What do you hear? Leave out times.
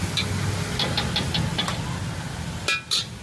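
A metal spatula striking and scraping a steel wok while stir-frying noodles, giving a quick series of sharp clanks.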